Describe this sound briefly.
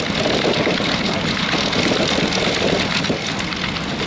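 Low wooden-deck utility trailer rolling over a hay field behind a pickup truck, making a steady rattling noise, with a few sharp thuds as small square hay bales are set on its deck.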